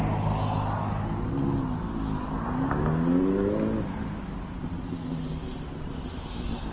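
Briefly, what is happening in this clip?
Street traffic.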